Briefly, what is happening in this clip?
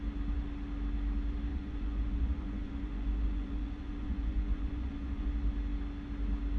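Twin turboprop engines of a Piper PA-31T Cheyenne II running at low taxi power: a steady hum with one constant tone over a low rumble.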